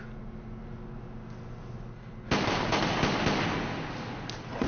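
Pistol shots echoing in a large empty hall: a rapid string of about six about two and a half seconds in, then one more shot near the end.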